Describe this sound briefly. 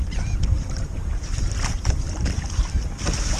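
Wind buffeting the microphone with a steady low rumble, over small waves lapping and splashing against a kayak on open water.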